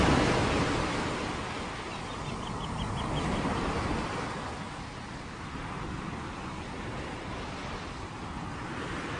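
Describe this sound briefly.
Storm noise of gusting wind and rushing water, with wind buffeting the microphone.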